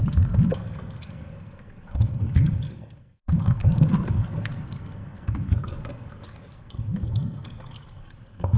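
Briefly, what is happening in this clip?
Underwater flow noise on a GoPro's waterproof housing as a fishing rig moves through the water.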